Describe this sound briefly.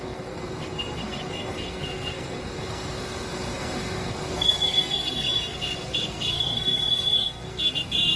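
Rain and road traffic on waterlogged streets: a steady wash of noise as vehicles drive through the water.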